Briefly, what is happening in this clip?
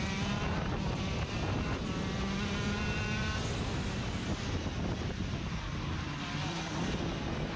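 Go-kart engine at full race pace, its pitch rising as it accelerates out of corners and dropping off into the next bend several times over, with rushing wind noise on the onboard microphone.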